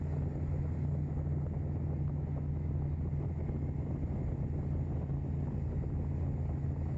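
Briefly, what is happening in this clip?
Snowmobile engine running at a steady speed while under way across snow: a constant low hum with no revving.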